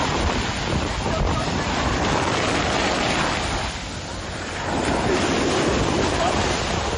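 Low ocean surf breaking and washing up the sand, swelling about two and a half seconds in and again about five and a half seconds in, with wind buffeting the microphone.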